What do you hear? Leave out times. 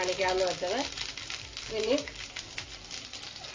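Chopped ginger frying in oil in a nonstick wok: a steady crackling sizzle, stirred with a spatula.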